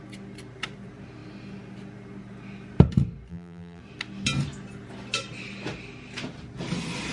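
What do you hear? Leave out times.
Potatoes being peeled by hand: light scrapes and small clicks of the blade.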